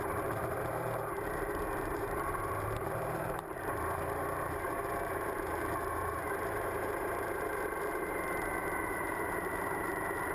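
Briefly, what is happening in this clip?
Suzuki DL1000 V-Strom's V-twin engine running under way on a gravel road, its pitch rising and falling with the throttle, over a steady rush of wind and road noise.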